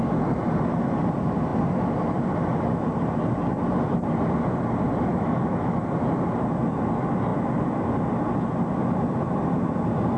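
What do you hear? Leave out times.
Steady in-flight noise of a jet airliner heard from inside the cabin: the engines and rushing airflow make a constant low rumble.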